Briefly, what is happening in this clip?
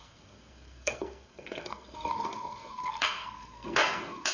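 Vinegar trickling and dripping from an upturned plastic bottle into a small glass beaker, with a faint wavering trickle tone and scattered sharp clicks.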